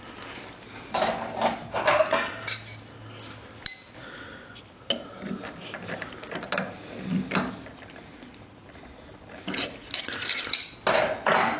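Irregular metal clinks, clicks and light clatter from hand-handling small tooling at a hobby CNC mill: a cutting bit being fitted and tightened in the spindle collet. The clinks come in bursts, with a busier run of clatter near the end.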